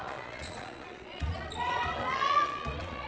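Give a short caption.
Basketball dribbled on a hardwood gym floor.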